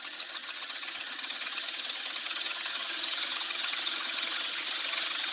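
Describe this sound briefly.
Homemade two-cylinder solenoid engine running, its two 12-volt solenoids firing opposite each other, with a fast, even mechanical clatter.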